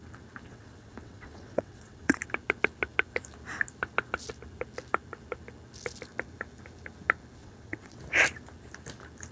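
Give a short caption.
Close-up wet mouth sounds for ear-eating ASMR: tongue and lips licking, smacking and clicking right at the microphone in scattered sharp pops.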